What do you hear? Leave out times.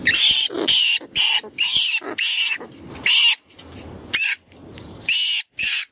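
Rodent distress call from the FoxPro 'Vermin Pest Control' predator caller sound: a rat squealing in distress, with short high squeaks coming in quick runs and brief pauses between them, and a lower raspy scraping now and then. It is a squeak call used to draw in foxes.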